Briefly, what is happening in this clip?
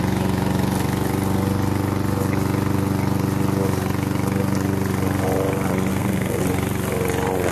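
Vigorun VTC55090 remote-control tracked mower's engine running steadily at an even pitch while the machine drives over and cuts long grass.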